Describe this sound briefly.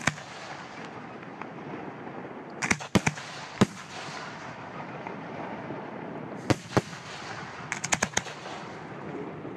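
Aerial firework shells bursting overhead.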